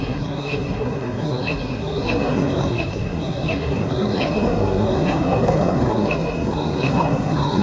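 Juvenile black eagle begging for food with short, high chirping calls repeated over and over, roughly one or two a second, over a steady low rushing noise.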